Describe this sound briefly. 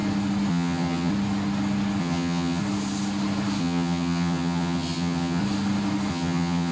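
Steady low mechanical hum of kitchen machinery running under a wok of simmering broth.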